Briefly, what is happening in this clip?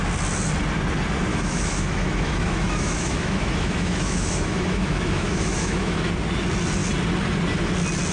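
Train of passenger cars rolling past: a steady rumble of steel wheels on the rails.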